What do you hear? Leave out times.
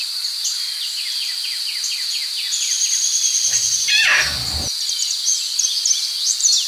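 Grassland ambience: a steady high insect drone with birds calling on and off, several times in quick runs of falling notes.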